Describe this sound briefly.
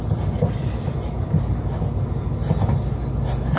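Fork crimping a pie crust's edge, its tines clicking and tapping against the metal pie pan at irregular moments, over a steady low hum.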